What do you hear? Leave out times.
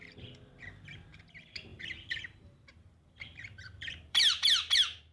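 Two pet parrots, an Indian ringneck parakeet and a small yellow parakeet, squabbling: rapid chattering chirps.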